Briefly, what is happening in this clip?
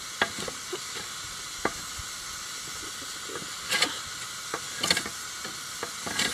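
A hand plane shaving a wooden board in short, irregular scraping strokes, with light clicks between them, over a steady background hiss.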